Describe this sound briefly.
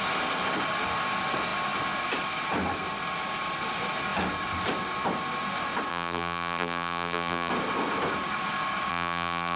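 Mebor HTZ 1300 horizontal band sawmill running with a steady whine.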